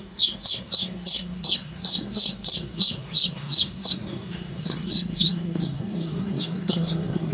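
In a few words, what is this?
chick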